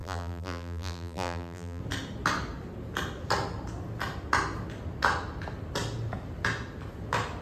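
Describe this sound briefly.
Steady, even ticking.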